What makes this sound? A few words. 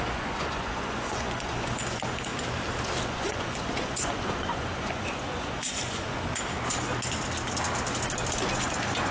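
man yelling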